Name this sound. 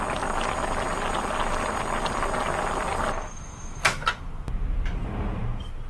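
simmering pot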